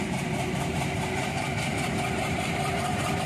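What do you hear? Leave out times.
ALCO diesel locomotive approaching and passing.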